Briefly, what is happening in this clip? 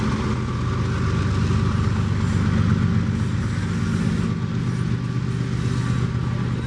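A string of Norfolk Southern diesel-electric freight locomotives passing close by, their engines running with a steady low drone over the rumble of steel wheels on the rails.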